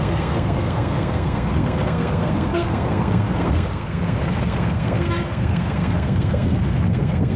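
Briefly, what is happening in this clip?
Steady rumble and rush of a bus travelling at speed, heard from inside the bus.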